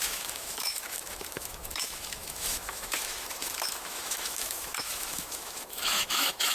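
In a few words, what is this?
bow saw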